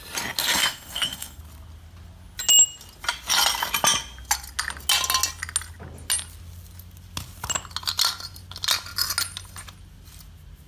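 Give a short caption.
Loose metal parts clinking as they are handled and set down on a concrete floor.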